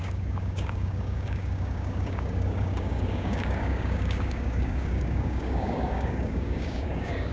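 Footsteps crunching on gravel, about one step every half to one second for the first few seconds, over a steady low rumble.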